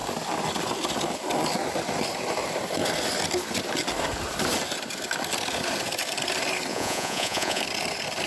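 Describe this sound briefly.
A sled sliding down a packed-snow track.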